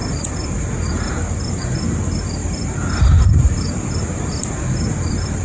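Crickets chirping steadily, about three short high chirps a second, as night ambience. A dull low thump about three seconds in.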